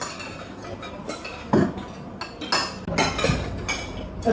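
Cutlery clinking against plates and dishes during a meal, a few separate sharp clinks.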